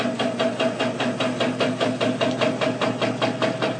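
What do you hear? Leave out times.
Action Mining Micron Mill wave table running: a fast, even rhythmic knocking from the drive shaking the water-covered deck, over a steady motor hum.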